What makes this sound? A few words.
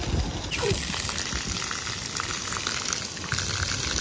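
water jets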